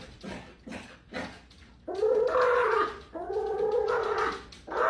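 Small dog whining and howling: a few short sharp sounds, then from about two seconds in three long drawn-out cries that bend in pitch, one after another.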